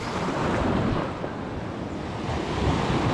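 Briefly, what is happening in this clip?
Small waves washing up onto the beach, with wind buffeting the microphone.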